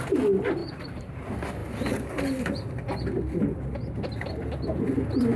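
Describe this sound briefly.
Domestic pigeons cooing softly, a few low curved calls.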